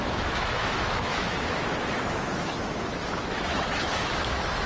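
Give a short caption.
Ocean surf breaking and washing up a sandy beach, a steady rushing of water, with wind buffeting the microphone.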